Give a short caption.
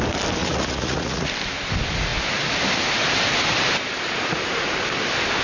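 Hurricane-force wind: a loud, continuous rushing noise with gusts battering the microphone, mixed with the hiss of wind-driven rain. The sound changes abruptly several times.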